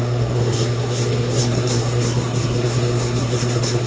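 Lighting a briar tobacco pipe with wooden matches: a run of faint, quick scratchy ticks that begin about a second in and come faster toward the end.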